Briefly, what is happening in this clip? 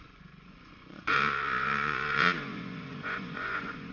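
2011 Yamaha YZ250F four-stroke single-cylinder dirt bike with an FMF PowerCore 4 exhaust being ridden, its engine revving up and dropping back again and again between throttle openings and shifts.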